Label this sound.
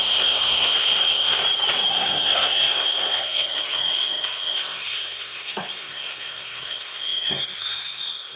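grinder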